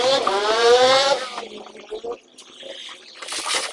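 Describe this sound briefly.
Scraping of wet concrete being hand-mixed and worked on a slab, in irregular strokes.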